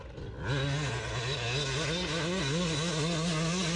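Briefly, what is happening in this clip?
A 2020 Yamaha YZ250's two-stroke single-cylinder engine revving hard as the dirt bike is ridden, its pitch rising and falling with the throttle.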